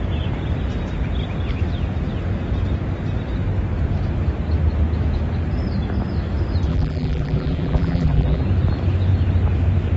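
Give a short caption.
Steady outdoor ambience.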